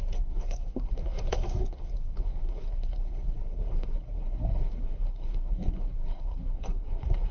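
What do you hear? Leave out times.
Four-wheel-drive vehicle's engine running at low speed, heard from inside the cab, with scattered knocks and rattles as it jolts over rough, wet ground.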